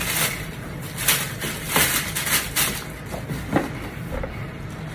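Sneaker and cardboard shoe box being handled: soft rustling with a few light knocks as a shoe goes into its box and the box is picked up. A low steady hum sits underneath.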